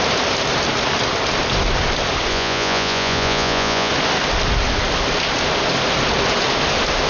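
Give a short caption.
Heavy thunderstorm rain pouring steadily.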